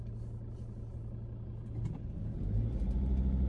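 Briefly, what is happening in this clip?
Car engine and road noise heard from inside the cabin.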